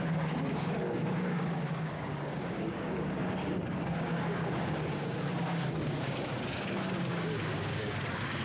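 Propeller-driven WWII fighters, Spitfires among them, flying past overhead with a steady, loud drone from their piston engines.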